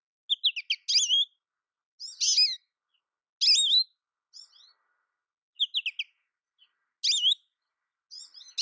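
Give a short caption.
American goldfinch calling.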